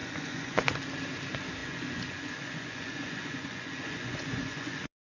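A stainless stock pot of pork at a steady boil, with a faint, even bubbling hiss under a layer of foam. There is a single light tap about half a second in, and the sound drops out briefly near the end.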